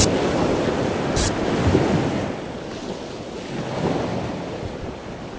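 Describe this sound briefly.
Rushing ocean surf and wind, fading out gradually.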